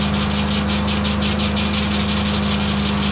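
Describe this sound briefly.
Tractor-driven Foley Belsaw M-14 circle sawmill.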